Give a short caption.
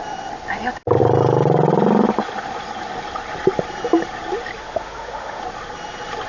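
Underwater sound of a swimming pool heard through a camera's waterproof case: a steady faint hum with a few held tones.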